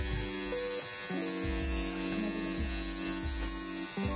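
Aiker AG-097 cordless pet grooming clipper running steadily, its motor and reciprocating blade giving a continuous high buzz.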